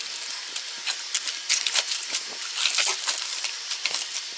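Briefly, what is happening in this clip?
Clinks and rattles of a metal roller chain being handled and wrapped around a motorcycle engine's front sprocket, with its paper wrapping crinkling.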